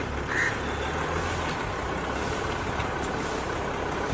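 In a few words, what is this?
traffic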